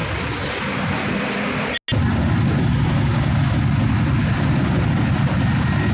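Steady engine and road noise from inside a moving truck's cab, with a low rumble under a rushing hiss. The sound cuts out for an instant about two seconds in.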